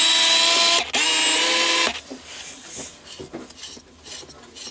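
Camera-body autofocus motor driving the screw-drive Pentax D FA Macro 100mm F2.8 WR lens: two steady whirring runs of about a second each with a short break between, as the focus barrel extends. Faint handling clicks follow.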